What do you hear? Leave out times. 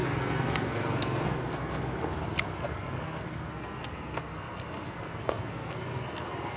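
Street traffic: vehicles passing on the road, over a steady traffic hum.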